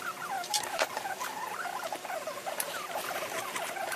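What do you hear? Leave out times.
Grooved wooden edge burnisher rubbed back and forth along the edge of a veg-tan leather sheath, making a continuous scratchy rubbing with many short squeaks.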